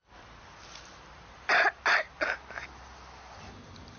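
A quick run of four short coughs about one and a half seconds in, the last one weaker, over a faint steady outdoor background hiss.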